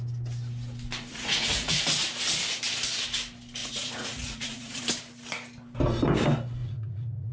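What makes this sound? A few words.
circular saw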